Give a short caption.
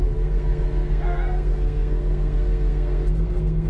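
The engine of an old military extendable-boom forklift running steadily at idle, heard from inside its cab.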